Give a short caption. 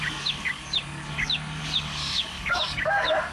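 Wild birds calling.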